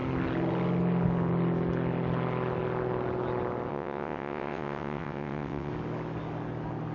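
An Extra 300L aerobatic plane's six-cylinder Lycoming piston engine and three-bladed propeller drone steadily during aerobatics. It is loudest about a second or two in, then eases off slightly.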